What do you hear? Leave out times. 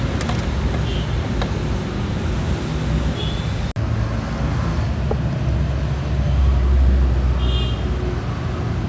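Steady rumble of road traffic, with a few brief high-pitched tones and occasional sharp clicks.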